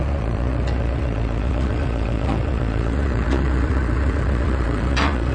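Engine of a tractor or loader idling steadily, with a few light clicks and knocks over it.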